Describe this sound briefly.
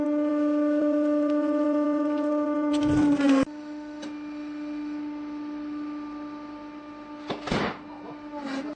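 Hydraulic press pump humming steadily at one pitch while the ram crushes things.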